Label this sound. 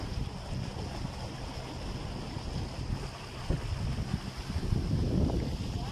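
boat on water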